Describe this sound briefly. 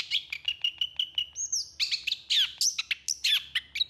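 Long-tailed shrike singing hard.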